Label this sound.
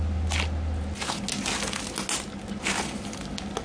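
slime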